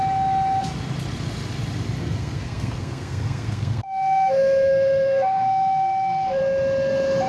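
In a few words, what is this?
level crossing alarm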